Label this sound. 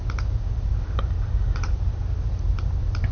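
computer clicking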